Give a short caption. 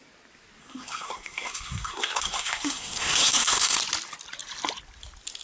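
Hooked fish splashing at the water's surface as it is played in on a spinning rod, in irregular splashes with a few sharp clicks.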